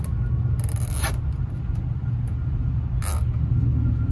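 A nylon zip tie being pulled tight around wire yard-sign stakes: two short ratcheting zips, about a second in and again near the end, with a few small ticks between them.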